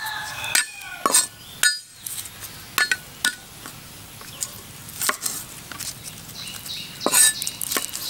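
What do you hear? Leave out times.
Cleaver chopping garlic and red chili on a wooden cutting board: scattered single chops.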